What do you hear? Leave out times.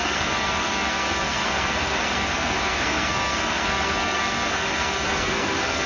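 Roomba robot vacuum running: a steady motor hum with a few steady tones over it, picked up by a phone riding on top of the robot.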